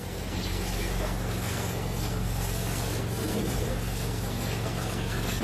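A steady low hum with a hiss over it, cutting in abruptly at the start.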